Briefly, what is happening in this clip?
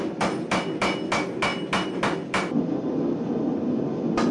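Red-hot steel of a sword blade being forged under a power hammer.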